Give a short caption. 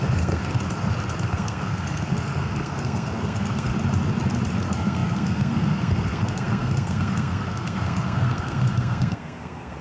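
Model-railway tank wagons rolling past on the track.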